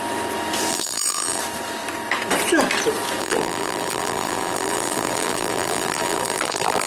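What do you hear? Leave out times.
Clicks, knocks and clatter of car parts and hoses being handled, with a steady hum in the background and a few bits of indistinct talk.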